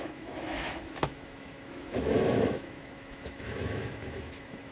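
Handling noises at a sewing machine as it and the fabric are moved into place: a sharp click about a second in, then a short, louder rustle about two seconds in.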